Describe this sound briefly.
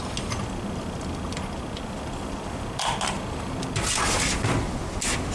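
Scattered light metallic clicks and clinks of moped engine case parts and a tool being handled on a metal workbench.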